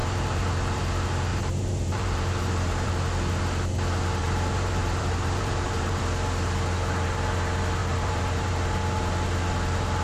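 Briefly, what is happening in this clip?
Single-engine Cessna's piston engine and propeller droning steadily in cruise flight, heard inside the cabin as a loud, constant low hum with a few steady tones above it.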